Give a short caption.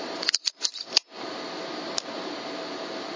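Steady hiss and faint hum from a night-vision rifle scope's built-in recorder.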